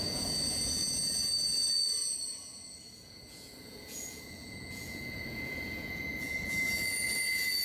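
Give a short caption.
Double-stack intermodal freight cars of a CSX train rolling past at close range on a curved trestle. Their wheels squeal against the rails on the curve in long, high-pitched tones that swell and fade several times over the rumble of the cars.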